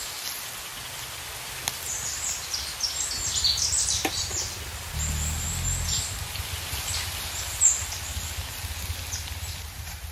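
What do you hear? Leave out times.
Hot oil crackling and spluttering in a clay kadai as mustard seeds pop and chopped onion fries: irregular clusters of sharp crackles over a low steady rumble.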